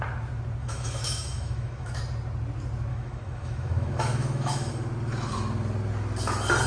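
Bowls and chopsticks clinking now and then during a meal, over a steady low engine hum that grows louder about halfway through.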